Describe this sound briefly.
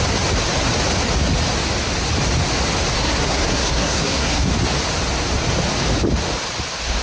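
A vehicle engine runs steadily while tyres splash through standing water in heavy rain.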